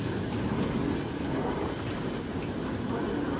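Narrow-gauge steam locomotive hauling wagons past at slow speed: a steady, loud rumble of the train running over the rails, with a few light clicks near the end.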